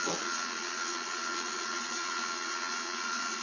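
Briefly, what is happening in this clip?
Spremy electric tomato strainer's motor running steadily with a constant whine while it presses cooked crabapples through its screen.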